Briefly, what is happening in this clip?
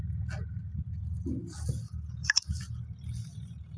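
Crunching on dry wheat stubble over a low steady rumble.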